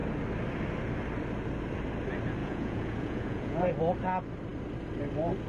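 Toyota Hilux pickup truck idling at close range, a steady engine noise, with a few short spoken words over it about two thirds of the way in.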